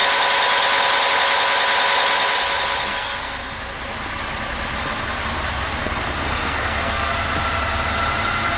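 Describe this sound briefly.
A railcar diesel engine running loud in its engine compartment.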